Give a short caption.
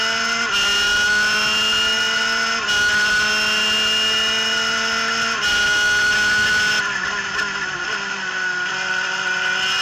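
Superkart's 250cc two-stroke engine at racing revs.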